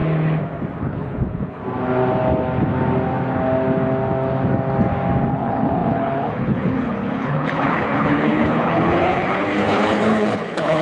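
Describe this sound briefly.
Koenigsegg Agera RS's twin-turbo V8 accelerating hard on track, its pitch climbing through each gear and dropping back at the upshifts, several times over.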